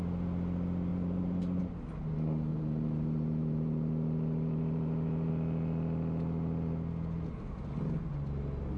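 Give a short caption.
Peterbilt 379's straight-piped Cummins diesel pulling at highway speed: a steady, loud, deep exhaust note.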